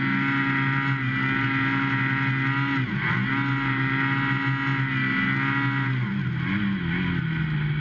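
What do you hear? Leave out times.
Motorized snow sled's engine running hard in deep powder.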